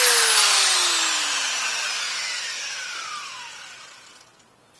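Electric belt sander switched off and spinning down: its motor whine falls steadily in pitch and fades out over about four seconds.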